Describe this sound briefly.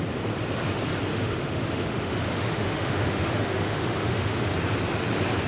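Surf washing onto a sandy beach, a steady rush of sea noise, with wind on the microphone.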